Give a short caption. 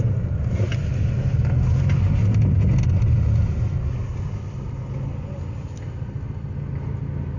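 Car driving slowly through town streets, heard from inside the cabin.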